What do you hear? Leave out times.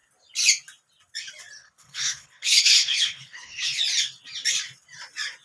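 Caged Alexandrine parakeets squawking.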